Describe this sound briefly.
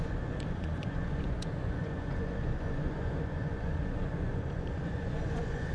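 Tugboat's diesel engines running steadily: a low drone with a thin, steady high whine over it.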